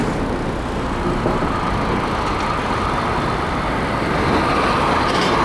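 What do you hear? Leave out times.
Street traffic of cars and trucks heard from a moving bicycle: a steady wash of noise.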